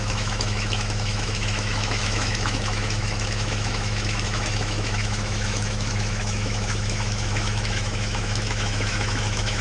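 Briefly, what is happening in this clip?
Water from a pool filter's return pipe pouring steadily into the pool pond and splashing on the surface, over a steady low hum.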